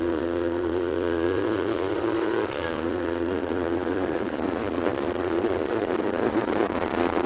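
Two-wheeler's engine accelerating, its pitch climbing for the first few seconds, then dropping suddenly and running on steadily, with wind rushing past the microphone.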